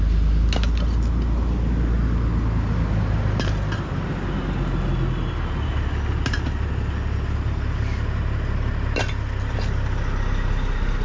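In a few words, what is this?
heavy equipment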